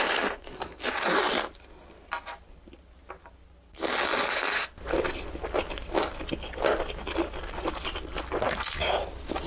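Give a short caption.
Close-miked eating of ramen: three loud bursts of slurping noodles.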